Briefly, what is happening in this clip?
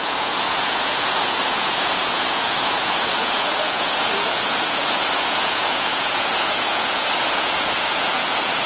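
Waterfall plunging down a rock cliff: a steady, unbroken rush of falling water, mostly high hiss with little low rumble.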